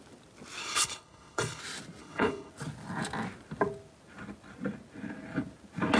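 Wooden axe handle being handled and rubbed with gloved hands on a workbench, with three sharp wooden knocks, the loudest near the end.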